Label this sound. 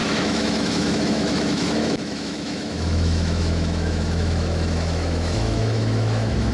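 moped engine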